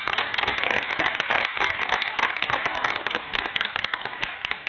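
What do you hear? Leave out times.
Audience applauding.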